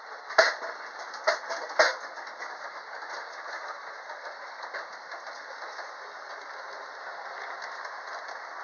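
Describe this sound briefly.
G-scale model trains running on track: the wheels and motors make a steady running noise. Three sharp clicks.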